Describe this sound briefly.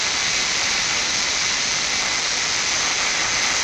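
Panasonic robotic arc welder's torch laying a continuous weld along a steel bar, a steady loud crackling hiss of the arc.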